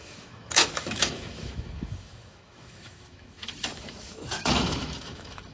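Metal gate with a rim lock: sharp latch clicks about half a second in, then a louder metallic clank about four and a half seconds in.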